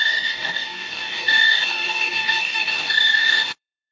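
Benchtop bandsaw cutting a block of wood: a steady high-pitched whine with the hiss of the blade through the wood, louder in stretches as the block is fed into the blade. It cuts off abruptly near the end.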